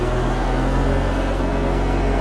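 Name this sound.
locomotive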